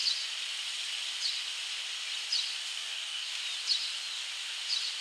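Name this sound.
barn swallow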